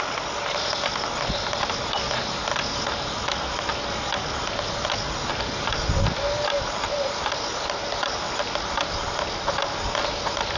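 Irregular sharp clicks, about two or three a second, from a Samoyed puppy gnawing a rubbery foam clog.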